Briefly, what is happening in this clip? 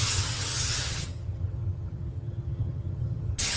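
DeVilbiss TE20 HVLP spray gun hissing as it sprays paint in one long continuous pass.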